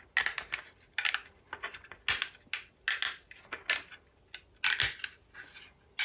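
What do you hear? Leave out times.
Small 3D-printed plastic model parts handled and fitted together: irregular clicks, taps and light scrapes of plastic on plastic.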